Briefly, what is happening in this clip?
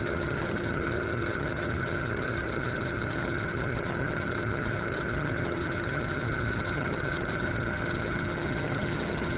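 Yamaha Lagenda 115Z underbone's single-cylinder four-stroke engine running steadily at highway cruising speed, under a constant rush of wind and road noise.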